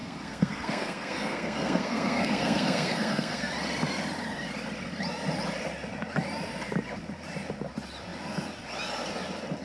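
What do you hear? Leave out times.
RC rock crawler driving: its small electric motor and gears whining, the pitch wavering up and down with the throttle, with scattered knocks throughout.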